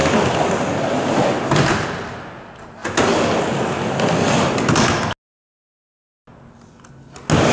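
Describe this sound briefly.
Skateboard rolling across the ramps, its wheels making a steady rushing noise, with several sharp clacks and slams as the board hits the ramp and coping. The sound cuts out abruptly a couple of times.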